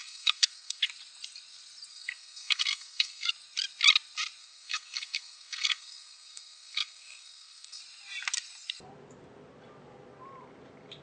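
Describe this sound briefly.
Rapid, irregular small clicks and taps of iPod case parts and components being handled and prodded on a desk. The sound is thin, with no low end.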